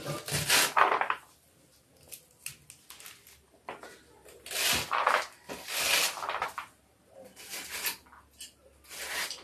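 Fresh radish leaves being chopped with a metal hand cutter: crisp cutting and crunching in four bursts of quick strokes, with short pauses between.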